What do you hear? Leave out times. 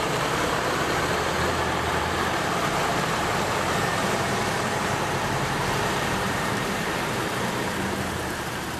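An RTS transit bus's diesel engine running as it pulls away on a slushy street.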